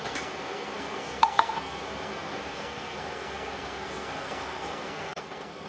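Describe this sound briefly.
Steady rumbling hiss of a kitchen appliance running.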